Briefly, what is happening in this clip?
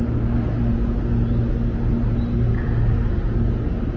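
Steady low electrical hum and drone from a stationary CPTM electric multiple-unit train standing at the platform with its doors open, its onboard equipment running.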